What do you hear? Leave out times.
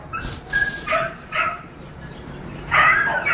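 Dog barking in quick runs of short barks.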